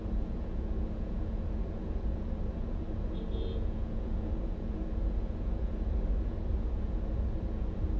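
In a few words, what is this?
background rumble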